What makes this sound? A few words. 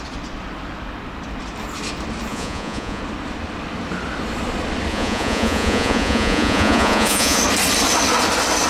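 train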